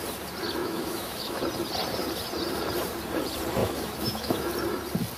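Birds chirping repeatedly in short calls over faint, steady outdoor background noise, with a few small clicks near the end.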